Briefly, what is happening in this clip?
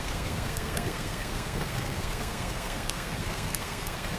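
Heavy rain pouring steadily, with a low rumble underneath that swells and fades in places, like distant thunder.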